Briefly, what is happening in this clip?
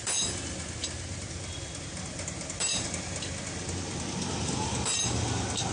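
Hammer blows on a steel rod held on an anvil while forging a chisel.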